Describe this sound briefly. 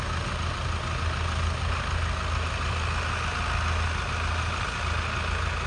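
Massey Ferguson 4235 tractor's four-cylinder diesel engine running steadily under load while it pulls a two-furrow reversible plough through the soil.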